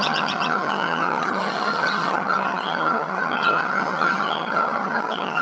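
A steady, dense chorus of many birds calling at once, with a quick run of about six high chirps about half a second in.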